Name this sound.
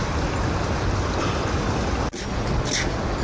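footsteps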